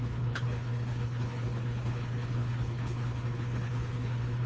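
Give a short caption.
Steady low mechanical hum.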